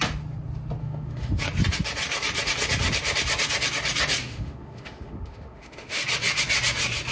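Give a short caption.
Hand-sanding a pink-painted RV cabinet door with a sanding block: spells of back-and-forth rubbing with short pauses between them.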